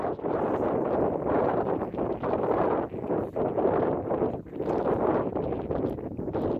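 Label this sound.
wind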